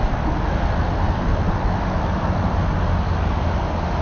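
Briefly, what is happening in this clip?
Steady road traffic noise from passing motor vehicles, with a continuous low rumble.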